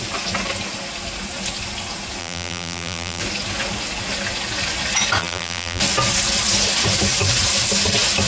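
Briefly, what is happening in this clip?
Chopped garlic and onion frying in oil in a steel pan, turned with a wooden spatula that scrapes and knocks against the metal.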